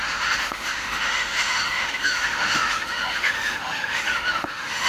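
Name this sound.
goose flock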